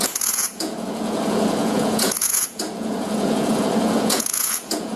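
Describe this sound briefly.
MIG welder arc crackling and buzzing as short welds are laid along an overlapping sheet-metal lap seam.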